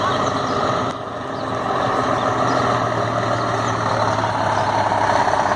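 Scania 124G 360 truck's straight-six diesel engine running as the loaded rig drives toward the listener. The sound dips briefly about a second in, then grows steadily louder as the truck comes close.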